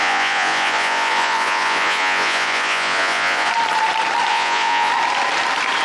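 Large audience applauding: steady, dense clapping of many hands.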